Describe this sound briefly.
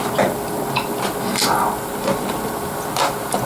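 A person eating: scattered small clicks and taps of chopsticks on tableware, with chewing.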